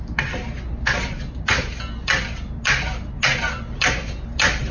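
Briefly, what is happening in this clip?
Metal burnishing trowel stroking over wet black Venetian plaster.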